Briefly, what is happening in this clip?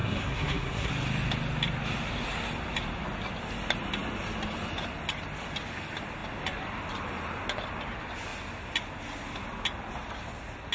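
Metal wok spatula scraping and clinking against a steel wok while basil and pork are stir-fried over a steady sizzle.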